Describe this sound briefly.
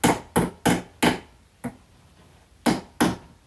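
Hammer tapping a tack into a vanity to hold its curtain.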